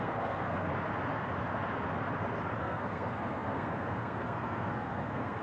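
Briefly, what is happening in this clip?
Steady outdoor background rumble and hiss that neither rises nor falls.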